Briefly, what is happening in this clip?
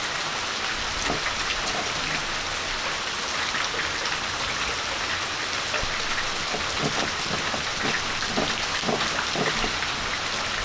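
Stone roller crushing and grinding sautéed pearl onions on a flat stone grinding slab, with scattered crunches and knocks over a steady hiss.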